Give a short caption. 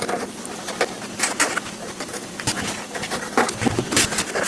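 Irregular small metal clicks, taps and scrapes as hands work the sheet-metal top cover off a radio transceiver's case, with a few louder knocks.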